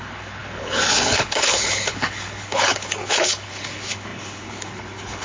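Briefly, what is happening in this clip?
Paper being cut and handled on a craft table.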